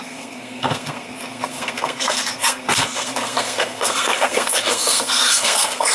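Sped-up sound of engine oil dripping from the drained sump of a BMW S1000R into a plastic drain pan: a run of quick clicks and taps over a low steady hum, with one stronger knock about halfway through.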